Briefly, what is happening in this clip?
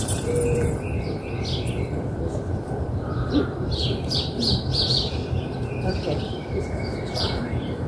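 Small birds chirping again and again.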